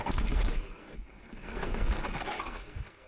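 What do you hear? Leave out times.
Mountain bike riding down a trail.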